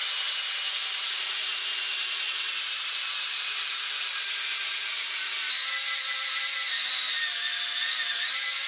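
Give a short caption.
Black & Decker Matrix 20-volt cordless drill boring into wood. Its motor whine sinks slowly under load.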